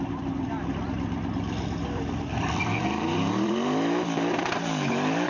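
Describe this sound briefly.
A nitrous Mustang and a turbocharged LS-powered Malibu launching and accelerating hard. The engines rev up in repeated rising sweeps, each broken off at a gear shift.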